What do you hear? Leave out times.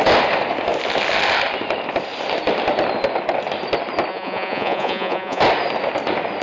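Fireworks: an unbroken string of firecracker bangs and rocket bursts over steady crackling.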